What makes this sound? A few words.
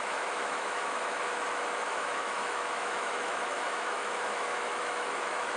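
vacuum cleaner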